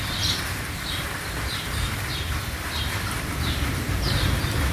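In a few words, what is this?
bird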